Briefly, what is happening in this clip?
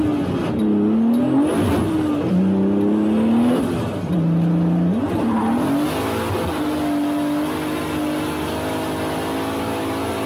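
Turbocharged BMW E30 drift car heard from inside the cockpit while drifting.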